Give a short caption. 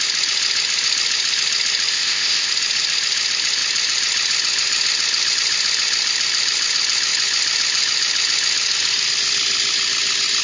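Ford 7.3 Power Stroke V8 turbo-diesel idling steadily with its valve cover off, so the valvetrain and injectors are heard unmuffled.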